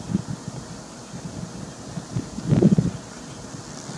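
Light wind buffeting the microphone in open grassland, with a low, uneven rumble and one brief louder low sound about three seconds in.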